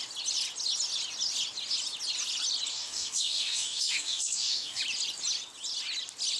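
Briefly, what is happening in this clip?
A flock of house sparrows chirping: many short, high chirps overlapping in a continuous chatter.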